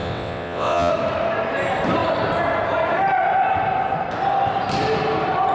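A volleyball rally in a gymnasium: sharp hits of the ball, about six times, over voices calling out with long held cries, all echoing in the hall.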